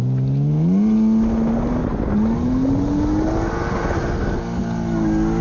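BMW drift car's engine revving up hard under acceleration, heard from inside the cabin: the pitch climbs steeply, drops briefly about one and a half seconds in, then climbs again and holds high with a rough, raspy edge.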